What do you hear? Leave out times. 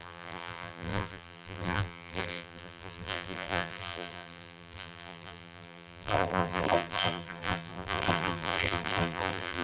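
Plastic back cover of a Samsung LED TV being handled and fitted onto the set.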